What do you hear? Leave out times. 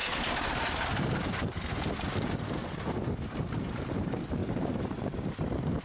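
Cessna 172 floatplane's piston engine starting.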